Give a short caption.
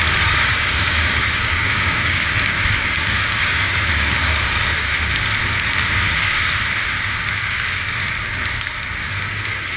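Steady rush of wind buffeting a GoPro Hero2 and skis hissing as they slide over the snow on a downhill run.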